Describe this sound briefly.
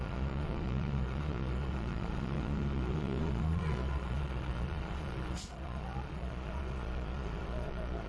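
City bus engine running while the bus drives, heard from inside the passenger cabin as a continuous low drone.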